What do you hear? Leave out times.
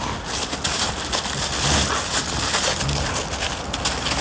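Two puppies wrestling on snow and dry leaf litter: continuous crunching and crackling of paws scuffling and scrabbling through the snow and leaves.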